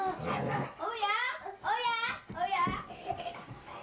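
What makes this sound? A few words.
child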